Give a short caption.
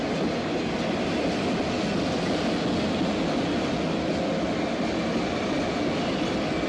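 Freight train's autorack cars rolling past: a steady, loud rumble and clatter of steel wheels on the rails.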